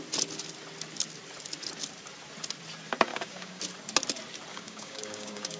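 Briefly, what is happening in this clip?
A brush scrubbing small-engine parts (crankshaft, gears) in a metal tray of cleaning liquid, with scattered sharp clicks and knocks of metal parts against the tray.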